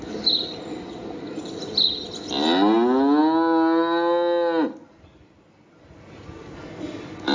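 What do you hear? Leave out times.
Cattle mooing.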